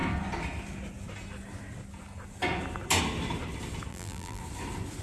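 A flock of ewe lambs milling about on straw bedding, with a sharp metallic clank a little over two and a half seconds in.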